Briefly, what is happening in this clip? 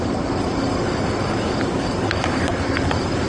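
Outdoor ambience: insects chirping steadily over a low background rumble.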